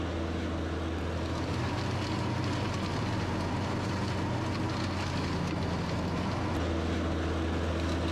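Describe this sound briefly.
Green Climber LV500 remote-controlled tracked flail mower running at working revs, its forward-mounted hammer flail spinning as it cuts through gorse. The engine note shifts in pitch and load several times as the machine works.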